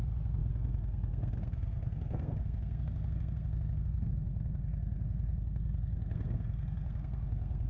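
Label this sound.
motorcycle engine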